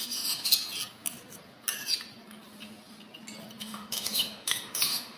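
Miniature stainless-steel tongs clinking and scraping against small steel bowls of a toy kitchen set. The clinks come in short clusters: in the first second, about two seconds in, and again around four to five seconds in.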